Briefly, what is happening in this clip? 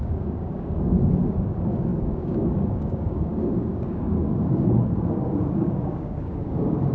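Wind buffeting the camera's microphone: an uneven low rumble that swells and drops in gusts, strongest in the later part.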